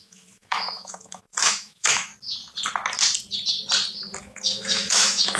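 A plastic snack wrapper crinkling faintly in irregular crackles as a baby macaque paws at it, the sharpest crackle about four and a half seconds in.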